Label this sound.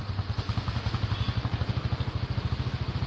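engine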